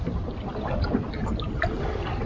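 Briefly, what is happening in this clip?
Low rumble of wind and water around a drifting fishing boat.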